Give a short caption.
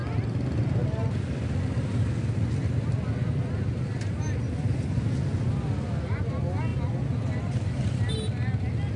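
Honda motorbike engine running steadily at low speed as a low, even hum, with many voices chattering around it in a busy market.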